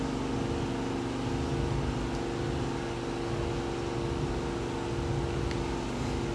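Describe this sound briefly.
Steady mechanical hum: a machine drone with a few held low tones over a low rumble.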